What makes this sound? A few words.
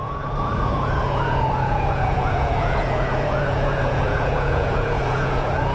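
siren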